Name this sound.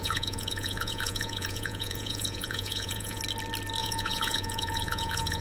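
aquarium water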